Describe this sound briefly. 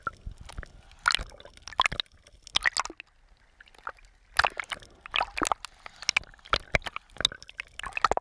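Water sloshing and bubbling around a camera held underwater.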